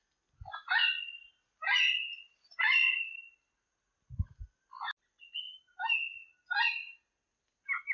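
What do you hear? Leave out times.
Diademed amazon parrot calling.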